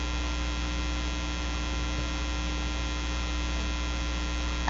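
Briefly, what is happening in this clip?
Steady electrical mains hum made of many fixed tones, with a strong low drone underneath, and a few faint clicks.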